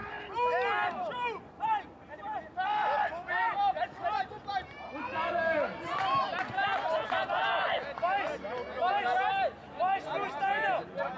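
Several voices shouting and calling out over one another without pause as the rugby play runs on, the loudest shouts bunched about three and a half and about six and a half to seven and a half seconds in.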